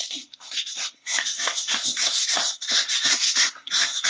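Hand scraper scraping the bare concrete floor in quick, repeated strokes, with a short pause about a second in.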